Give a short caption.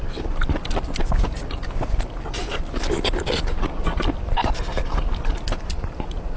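Close-miked eating: chewing with many small wet mouth clicks and crunches.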